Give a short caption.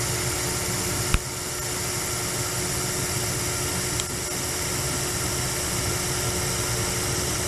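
Metal lathe taking its final cutting pass on a pin, spindle and chuck spinning: a steady, loud machine whir and hiss.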